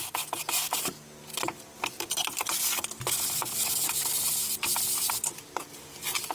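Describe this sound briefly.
Steel trowels and a level scraping across and tapping on packed deck mud (sand-and-cement shower-floor bed), heard as a string of short scrapes and clicks, with metal tools clinking.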